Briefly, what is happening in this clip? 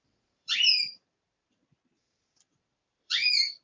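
Cockatiel calling.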